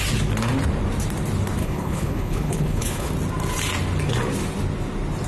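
Ballpoint pen scratching on paper as a signature is written: a few short scratches, near the start and around four seconds in, over a steady low hum.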